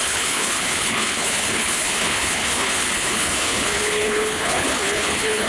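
Steam locomotive hissing steadily as it pulls its train forward. A wavering pitched tone joins in from about three and a half seconds in.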